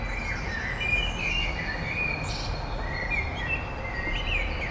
while windows are open, Maribor, Slovenia - before dawn
2 April 2014